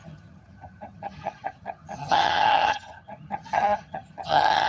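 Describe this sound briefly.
A doe goat in labour bleating loudly again and again as she strains to push out a kid.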